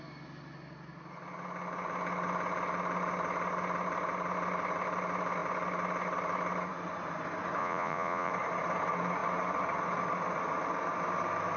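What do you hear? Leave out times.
DB class 218 diesel-hydraulic locomotive's MTU 12-cylinder TB11 engine running steadily at a standstill, its sound easing off gradually.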